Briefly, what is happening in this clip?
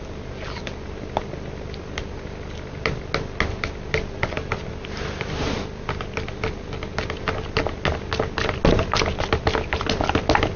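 A metal spoon stirring thick cream yogurt in a plastic cup.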